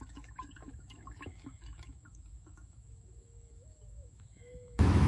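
Motor oil pouring from a jug through a cut-off plastic bottle funnel into the engine's oil filler: a faint, crackly trickle and gurgle as the engine is filled with fresh oil. About four and a half seconds in it cuts abruptly to much louder steady noise.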